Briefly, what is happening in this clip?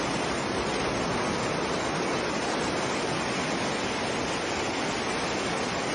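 Floodwater torrent rushing downhill, a steady, loud rush of muddy water carrying debris.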